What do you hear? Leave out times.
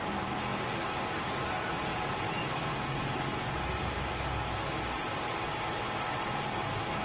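Milling machine running, its spindle driving an end mill that cuts a valve relief pocket into a piston crown: a steady machine hum with several constant high tones over a shifting low rumble.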